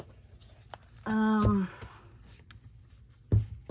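A short hummed voice sound about one and a half seconds in, then two or three sharp knocks on a tabletop near the end, with light paper handling between.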